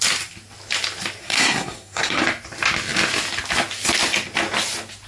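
Thin plastic bag crinkling and rustling in a run of irregular bursts as a tablet keyboard cover is pulled out of it.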